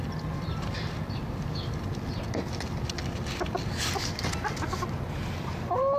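A small flock of six-month-old chickens clucking, with one sharp tap about two and a half seconds in and a few lighter ticks after it. Near the end comes a louder burst of wavering, warbling chicken calls.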